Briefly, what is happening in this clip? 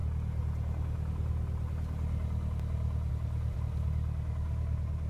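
Helicopter engine and rotor running, heard from inside the cabin as a steady low drone.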